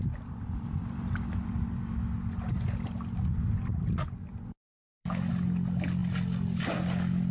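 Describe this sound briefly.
Water being scooped and tossed out of a shallow ditch with a bucket.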